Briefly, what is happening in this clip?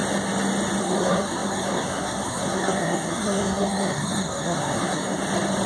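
Inside a TTC Flexity Outlook low-floor streetcar running on its rails: steady cabin noise of the car's running gear, traction equipment and ventilation, with a constant low hum.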